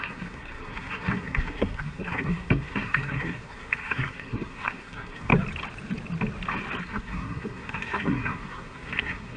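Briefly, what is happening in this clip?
Racing canoe under paddle.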